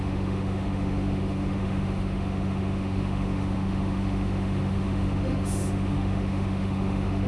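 Tractor engine running steadily under load while pulling a mower, a steady hum heard from inside the cab. A brief faint tick comes about five and a half seconds in.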